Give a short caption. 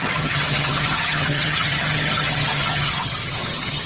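Steady trickling and splashing of water, with a few faint light knocks.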